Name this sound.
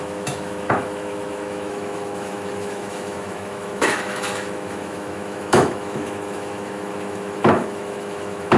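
cooking pot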